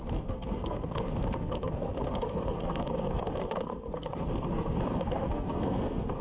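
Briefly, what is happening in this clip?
Wind buffeting an action camera's microphone while riding along a road, a steady, muffled rush with road and vehicle rumble underneath.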